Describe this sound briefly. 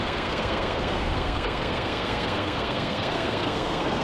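Steady rush of ocean surf washing onto a rocky shoreline, an even noise with no swells or breaks.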